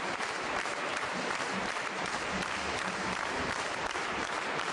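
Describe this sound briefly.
Audience applauding loudly and steadily after a choir performance.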